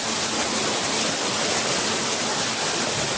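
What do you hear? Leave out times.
Steady, unbroken rush of a tall waterfall pouring into its pool, an even wash of water noise with no separate splashes or breaks.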